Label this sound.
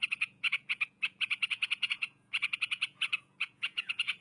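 bulbul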